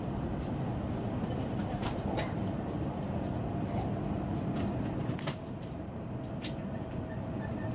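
A train running, a low rumble with a faint steady whine and scattered clicks.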